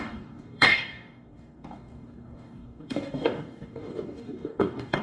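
A metal spoon clinks twice against a plastic blender jar as baking powder is tipped in, the second clink ringing briefly. About three seconds in, a run of plastic knocks and clatter follows as the lid is fitted and pressed onto the jar, with a sharp knock near the end.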